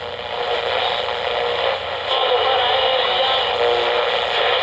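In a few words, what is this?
intro sound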